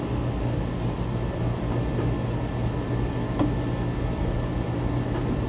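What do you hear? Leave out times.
A steady low mechanical hum.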